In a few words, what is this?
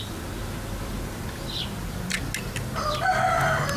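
rooster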